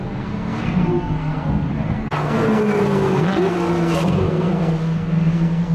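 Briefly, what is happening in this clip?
High-performance car engines on a race circuit, accelerating hard as cars pass. The pitch climbs through each gear and drops back at every upshift, several times over.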